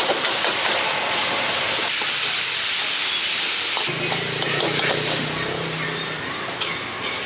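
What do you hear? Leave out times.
Food stir-fried in a wok over a big flame: a loud, steady sizzling hiss, with the metal spatula scraping and clanking against the wok.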